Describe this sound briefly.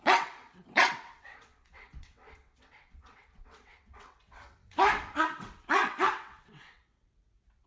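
Dog barking in play, in bursts of several quick barks with short pauses between.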